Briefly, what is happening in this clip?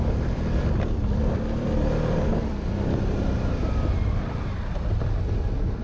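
Quad bike (ATV) engine running under load on rough off-road ground, its note rising and falling with the throttle.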